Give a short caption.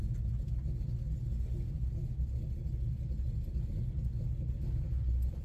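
1970 Chevrolet Chevelle's engine running steadily: a deep, even sound with no revving.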